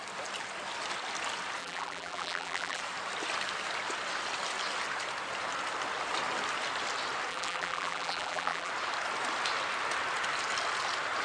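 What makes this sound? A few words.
water lapping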